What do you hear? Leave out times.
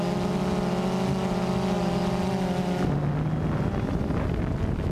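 DJI Phantom 2 quadcopter's motors and propellers buzzing, recorded by the camera on the drone itself, with wind on the microphone.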